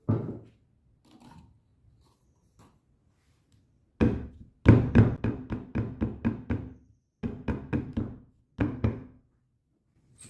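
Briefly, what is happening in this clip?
Plastic cups knocked and set down on a ceramic plate.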